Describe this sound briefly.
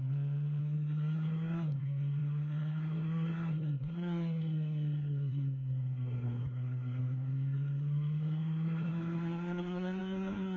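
A 125cc supermoto pit bike's single-cylinder four-stroke engine heard from onboard, revving hard and easing off around a lap.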